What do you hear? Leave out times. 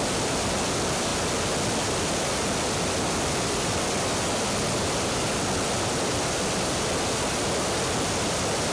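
Loud, steady rush of a fast, muddy stream pouring over rocks in rapids and small falls.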